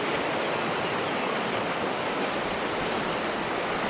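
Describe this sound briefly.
Steady rush of river current pouring over a shallow rocky riffle with whitewater. The river is running high with its first spring rise of the year.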